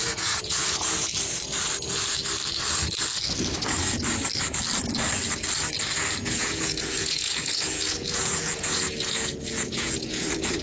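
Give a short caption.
Samurai 2K aerosol spray can spraying silver paint onto a car wheel rim: a steady hiss broken by many brief stops and starts, over a faint steady hum.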